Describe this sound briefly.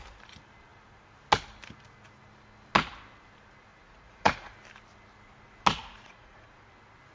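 Axe chopping a felling notch into the trunk of a dead tree, believed to be ash: a run of about 28 sharp strikes of the blade biting into wood.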